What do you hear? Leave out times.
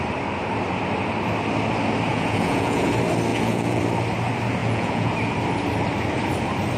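City road traffic: cars and a motorcycle driving past over a steady hum of road noise, several engines swelling and fading as they go by.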